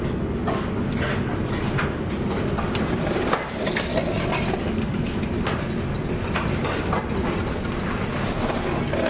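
Steady low rumble of a cargo ship under way in a heavy storm, with a faint steady hum and wind buffeting the microphone. Frequent knocks and rattles run through it, the loudest about three and a half seconds in and again near the end.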